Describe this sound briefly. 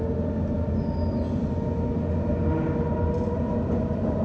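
MRT train running, heard from inside the carriage: a steady rumble of wheels on the track with a faint motor whine and a few clicks.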